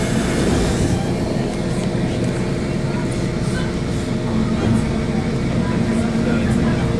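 Steady rumble of a moving Metrolink commuter train heard from inside a passenger coach, with a low droning hum that comes up about four and a half seconds in.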